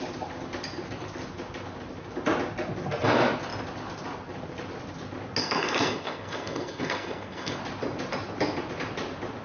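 Clinks and knocks of metal tooling being handled as a drill chuck is fitted into a vertical milling machine's spindle. There is a sharp knock a little over three seconds in, the loudest sound, and a short clatter of knocks at about five and a half seconds.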